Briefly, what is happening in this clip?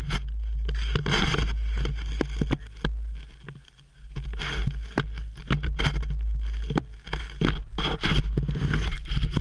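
Wind buffeting the microphone of an action camera mounted on a skier's skis, a heavy steady rumble, with the skis scraping and clattering over snow in many sharp knocks.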